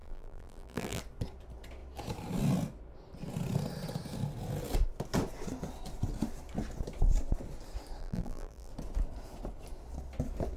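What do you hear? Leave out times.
Cardboard shipping box being opened: packing tape slit and torn, cardboard flaps scraping and rustling, with scattered clicks and knocks.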